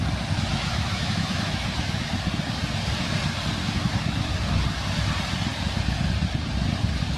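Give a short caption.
Ground fountain fireworks (gerbs) spraying white sparks, giving a loud, steady hissing rush with a low rumble beneath it.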